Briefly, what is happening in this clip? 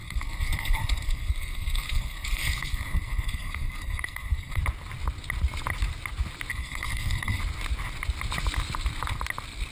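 Mountain bike descending a rough dirt-and-stone forest trail at speed: tyres rolling over the ground under a low rumble, with frequent sharp clattering knocks and rattles as the bike hits bumps and stones.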